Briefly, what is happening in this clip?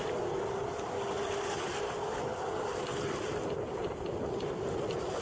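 Sea-Doo GTi jet ski engine running hard, a steady whine that wavers up and down in pitch as the craft carves tight turns, with wind buffeting the microphone and water rushing.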